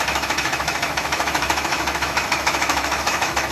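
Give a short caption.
Small electric wool-spinning machines running steadily: a continuous motor hum with a fast, even rattle as the spindles turn and twist raw wool into yarn.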